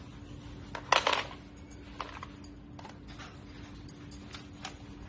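Hard plastic clicks and knocks of a toy pistol and its parts being handled and lifted out of a foam-lined cardboard box, with a short rattling clatter about a second in and scattered lighter clicks after.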